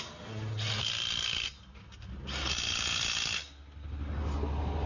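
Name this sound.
impact wrench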